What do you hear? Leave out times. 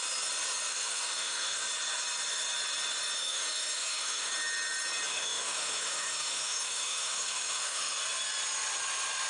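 Circular saw cutting a long, straight cut through a sheet of plywood, running steadily and loud.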